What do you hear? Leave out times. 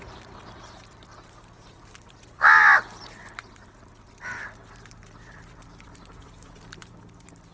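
House crows cawing.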